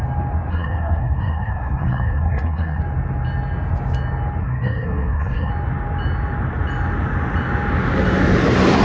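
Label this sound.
train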